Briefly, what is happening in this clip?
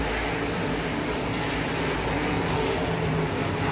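Engines of dirt-track sport mod race cars running at racing speed around the oval, with cars passing close by.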